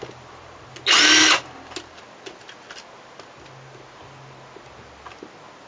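Cordless drill-driver with a screwdriver bit run once in a short burst of about half a second on a screw in a plug, its whine rising as the motor spins up. Faint small clicks of handling before and after.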